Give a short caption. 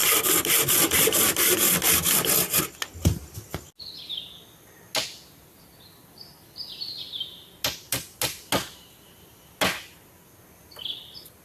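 Hand saw cutting wood.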